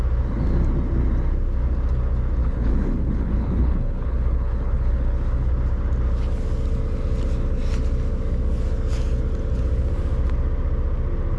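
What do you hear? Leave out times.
Fishing boat's engine running with a steady low drone and a constant hum, with a few faint clicks and knocks of rod and reel handling over it.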